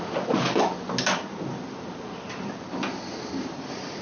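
A few faint metal clicks and ticks as the lathe's tailstock chuck is tightened by hand onto the boring bar.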